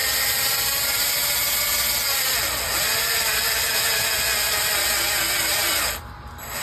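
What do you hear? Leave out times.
Cordless drill driving an M3 bolt into a 3D-printed plastic part, its motor whirring steadily.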